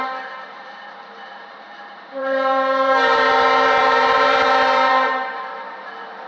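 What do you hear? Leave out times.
Air horn of an EMD SW1500 switcher locomotive sounding two blasts.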